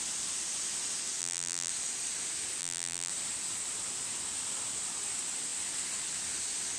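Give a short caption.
Small rock-ledge waterfall: water pouring steadily over tiers of rock into a pool, an even, unbroken rushing.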